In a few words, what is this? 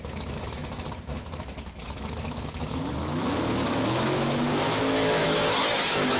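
race car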